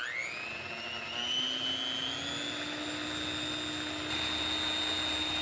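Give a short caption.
Electric hand mixer starting up, its whine rising quickly to a steady pitch as the beaters whip eggs and sugar in a glass bowl over hot water.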